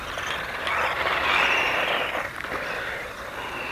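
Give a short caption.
1:16-scale four-wheel-drive electric RC ATV driving over wood chips: its small motor whining and surging with the throttle while the wheels churn through the chips, with a few sharp clicks.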